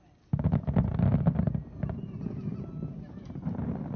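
Aerial fireworks shells bursting in a rapid barrage: a dense rumble of overlapping booms starts suddenly about half a second in and is loudest for the next second or so, then rolls on more softly.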